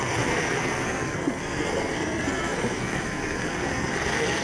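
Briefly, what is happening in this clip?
Steady wash of wind and sea water.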